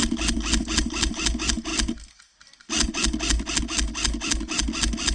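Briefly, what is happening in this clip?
Airsoft electric rifle firing long full-auto bursts: a steady motor whirr under rapid, even clacking of the gearbox.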